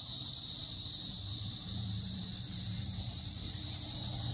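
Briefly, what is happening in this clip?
A chorus of cicadas singing in a steady, high-pitched buzz.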